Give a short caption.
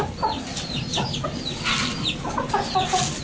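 Caged chickens clucking, with short high falling chirps repeating rapidly throughout.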